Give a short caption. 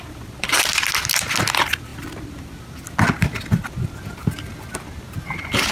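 Small plastic packaging pouches crinkling as hands handle and open them, in repeated short bursts with brief pauses between.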